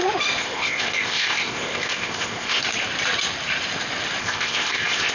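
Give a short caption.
Outdoor ambience.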